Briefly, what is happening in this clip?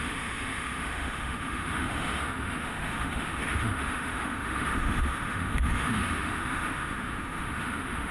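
Wind rushing over the camera microphone of a road bike on the move.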